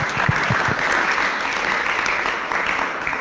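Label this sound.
applause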